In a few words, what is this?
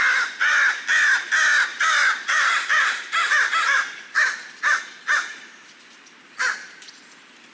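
crow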